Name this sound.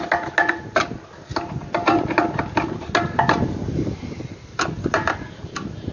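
hand tool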